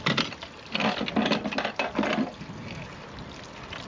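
Water splashing and trickling at a fish-transport tank's outlet valve while a PVC pipe is being coupled to it. There are irregular bursts of handling noise, the busiest in the first half.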